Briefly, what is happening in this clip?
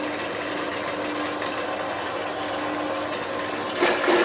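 Electric chaff cutter running with a steady hum, with several louder rough bursts as carrots and potatoes are fed in and chopped.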